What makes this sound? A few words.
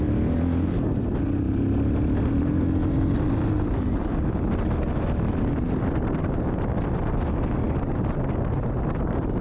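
motorcycle engine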